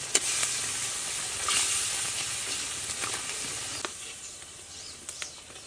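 Coconut cream sizzling in a metal pot as chili and palm sugar are stirred in with a metal spatula, with a few clicks of the spatula against the pot. The sizzle falls away about three and a half seconds in, leaving faint bird chirps.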